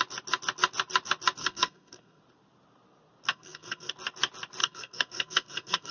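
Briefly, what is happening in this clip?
Tone-control slide pots (faders) on a Marantz 1122DC amplifier being worked quickly up and down to spread freshly sprayed contact cleaner along their tracks.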